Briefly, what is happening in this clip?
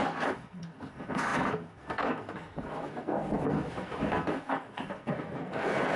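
Cardboard box being lifted and slid off its molded pulp packing: a series of scrapes and rustles of card.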